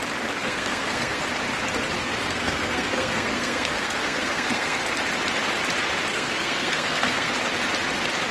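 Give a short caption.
Heavy rain falling steadily.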